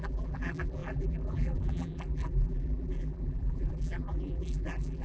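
Steady low road and engine rumble inside a moving car's cabin, with people's voices talking over it.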